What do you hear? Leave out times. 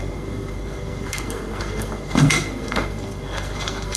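A latex-gloved hand working inside a glass terrarium bowl among small stones and potted cacti: faint, scattered clicks and rustles.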